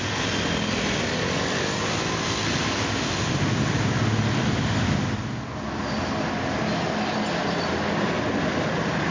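Steady, loud city traffic and vehicle rumble, with a brief dip about halfway through.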